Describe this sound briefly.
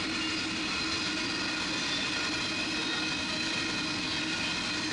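Loaded coal train of hopper wagons rolling past at steady speed: a constant rumble of the wagons with a steady engine hum.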